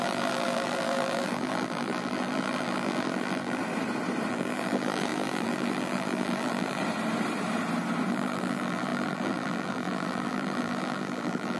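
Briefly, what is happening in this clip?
Mahindra Arjun Ultra-1 555 DI tractor's diesel engine running steadily while the tractor is stuck in deep mud.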